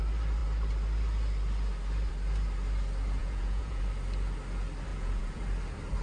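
Vehicle engine and tyre noise heard from inside the cab while driving over an unpaved, rough road: a steady low rumble with a rushing haze above it.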